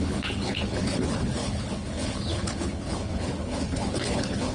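Puppies eating together from a plastic bowl: chewing and lapping with scattered sharp clicks and knocks.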